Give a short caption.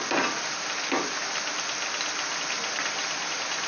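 Plantain slices sizzling steadily in hot frying oil in a pan.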